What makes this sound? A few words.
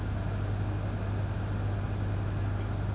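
fluorescent light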